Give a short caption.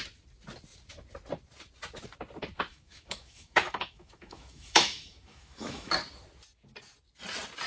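Car subframe bolts being run in and tightened: scattered clicks and metal knocks from hand tools.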